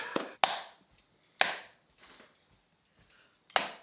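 A drumstick knocking sharply on a hard surface, twice about a second apart, then again near the end. Each knock is short and dies away quickly.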